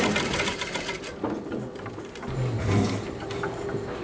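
Industrial sewing machine stitching at speed, a fast, even mechanical rattle that stops about a second in.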